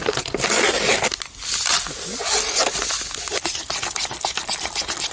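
Foil lid being peeled back from a paper cup of instant potato pancake mix, crinkling and tearing. The crinkle is densest in the first two seconds, then gives way to lighter scattered rustles and clicks.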